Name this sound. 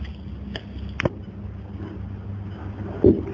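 clicks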